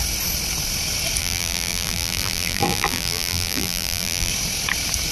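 Rice boiling hard in an open pressure-cooker pot on a gas stove: a faint, steady hiss with a few scattered small pops.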